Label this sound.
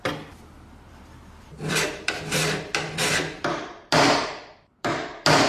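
hammer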